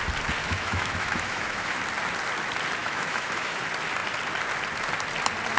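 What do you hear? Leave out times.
Audience applauding steadily.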